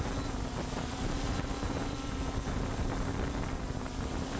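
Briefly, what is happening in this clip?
Multicopter's electric motors and propellers humming steadily in flight, heard from the copter's own camera, the pitch wavering slightly as the rotors adjust.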